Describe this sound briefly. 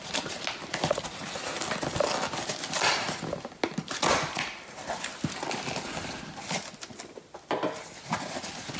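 Cardboard shipping box being opened by hand: tape tearing and cardboard rustling and scraping, with several sharp clicks and knocks at irregular intervals.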